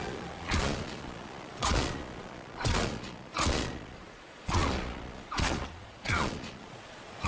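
A series of eight heavy thuds, about one a second, each sudden with a short tail: blows being struck.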